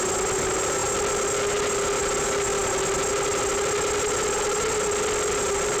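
Brushless motors and propellers of a 250-size FPV racing quadcopter on a 3S battery, a loud steady whine that wavers slightly in pitch, heard through the onboard camera.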